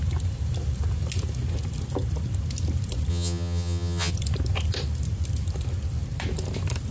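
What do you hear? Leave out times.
Paper and scrapbooking materials handled on a desk: irregular light clicks and taps.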